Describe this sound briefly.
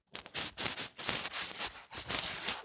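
Fingers pressing and kneading clear yellow slime packed with small beads, making a run of quick crackles, pops and squelches.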